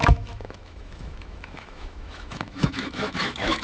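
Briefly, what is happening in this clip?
Hand saw cutting through a wooden branch in quick, even back-and-forth strokes.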